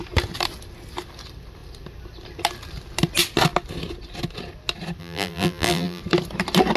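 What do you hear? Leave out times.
Thin plastic PET bottle being pierced and cut with a utility knife: sharp, irregular clicks and crackles of the plastic, coming in bunches with quieter gaps between.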